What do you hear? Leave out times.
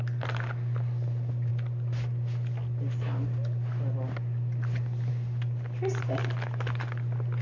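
A plastic candy bag crinkling as it is handled, with crunching as candy-coated gummies are bitten and chewed.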